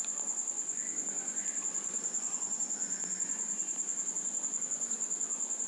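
Insect trilling steadily, a high-pitched sound pulsing about a dozen times a second, over faint room noise with a few faint clicks.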